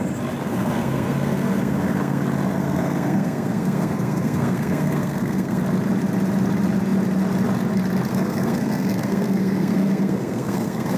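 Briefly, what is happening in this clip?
Engine running to drive a prototype Ox drive with a clutch, its pitch stepping up and down several times as the speed changes.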